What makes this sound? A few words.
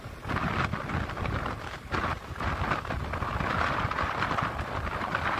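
wind noise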